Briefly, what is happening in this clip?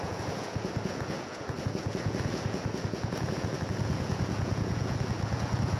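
Many machine guns firing at once in a continuous rattle of automatic fire.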